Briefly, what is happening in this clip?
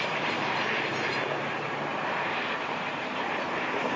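Metra commuter train running away down the track, a steady rumble and wheel clatter that slowly fades.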